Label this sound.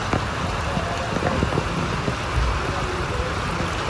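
rain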